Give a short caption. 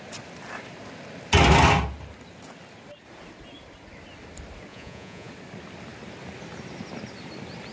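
Steady rushing of a river flowing beside the fire.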